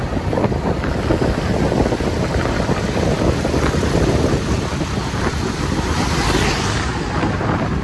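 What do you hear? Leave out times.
Wind buffeting the microphone: a loud, steady rushing that is strongest in the low range.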